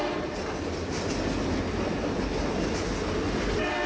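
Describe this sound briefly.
Nathan K5LA multi-chime air horn on an EMD F40PH-2 diesel locomotive sounding in several long blasts and one short one as the passenger train passes. Between blasts, the passenger cars' wheels rumble and clickety-clack over the rail joints.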